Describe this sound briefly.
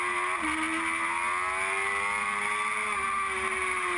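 BMW S1000RR's inline-four engine at race pace, heard onboard.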